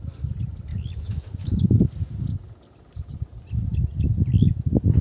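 Irregular low rumble of wind buffeting the microphone, dropping away briefly about two and a half seconds in, with a few short bird chirps.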